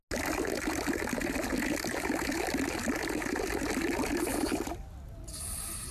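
Water spurting from an outdoor drinking fountain and splashing into its stone basin, running steadily for about four and a half seconds and then shutting off.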